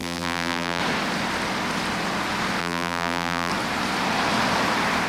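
Microplus 600 cabin cruiser's engine running steadily under way, a low hum with an even hiss over it.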